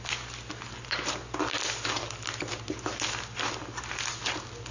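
Thick slime mixed with foam beads and shredded foam being stretched and squeezed by hand, giving irregular crackling and crunching pops.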